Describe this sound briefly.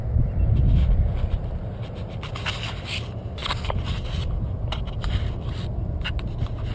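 Handling noise of a camera being moved and set down on grass: rubbing and scraping with scattered sharp clicks, over a low wind rumble on the microphone. No drone motors are running.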